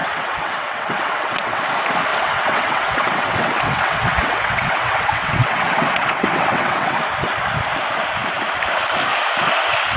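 Shallow rocky stream flowing, a steady even sound of running water.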